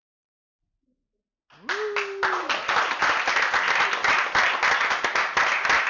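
A small audience applauding: quiet for about two seconds, then many hands start clapping and keep on loudly, with one voice whooping briefly as the applause begins.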